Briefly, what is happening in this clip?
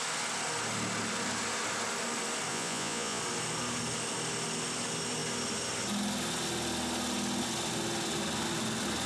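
Drill driver boring a 32 mm spade bit through a timber door, the motor running steadily under load as the bit cuts.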